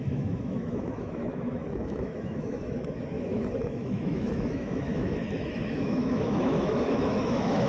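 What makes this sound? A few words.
jet aircraft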